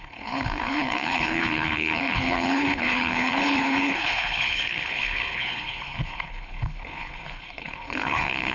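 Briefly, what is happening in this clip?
Kawasaki KX450 single-cylinder four-stroke motocross bike ridden hard on a dirt track, its engine revving up and falling back again and again, with short drops off the throttle a few times. Steady wind rush from a helmet-mounted camera runs under it.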